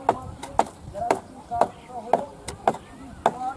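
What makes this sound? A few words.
mallet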